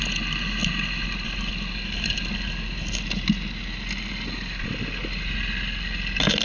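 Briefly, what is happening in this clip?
Underwater sound of a 3-inch gold dredge working: the steady drone of its engine-driven pump heard through the water, with gravel and small rocks clicking and rattling as they are sucked into the suction nozzle.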